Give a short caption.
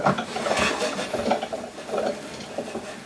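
Metal bench vise being opened and retightened by its sliding bar handle: a string of light clicks and knocks as the board is turned and reseated in the jaws.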